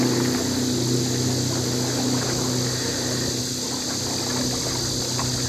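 A steady low motor hum that holds one even pitch.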